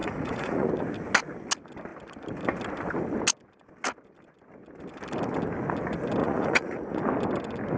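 Mountain bike rolling fast down a dirt trail: steady tyre and wind rumble with several sharp clacks and rattles as it runs over roots, going briefly quiet about halfway through.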